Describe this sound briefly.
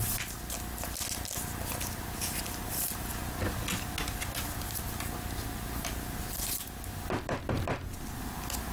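Thick Immaculate Baseball trading cards handled by hand.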